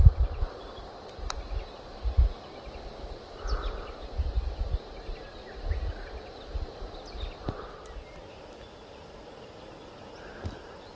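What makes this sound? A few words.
microphone rumble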